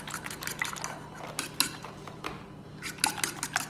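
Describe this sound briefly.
Fork whisking beaten eggs in a ceramic bowl.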